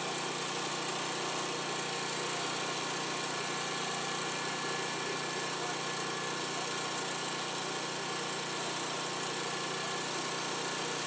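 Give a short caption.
Fire truck engine running steadily, an unchanging mechanical drone with a faint steady whine over it.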